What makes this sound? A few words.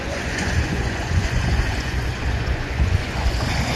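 wind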